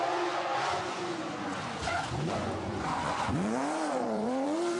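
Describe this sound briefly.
Porsche 911 rally car's flat-six engine at high revs, rising as it approaches.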